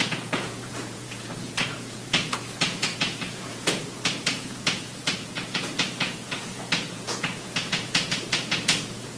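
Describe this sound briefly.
Chalk tapping and scratching on a blackboard as words are written.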